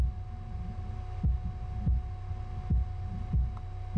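Vibe Slick 12-inch subwoofer in a sealed MDF box playing the bass line of a hip-hop track: six deep kick-drum thumps over sustained low bass notes.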